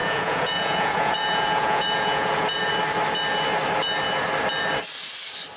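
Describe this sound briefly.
Passenger excursion train rolling on the rails.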